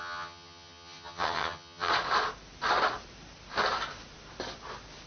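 Handling noises from work on a vacuum cleaner housing: a run of short scrapes and rustles, about four louder ones roughly a second apart in the middle, with fainter ones around them.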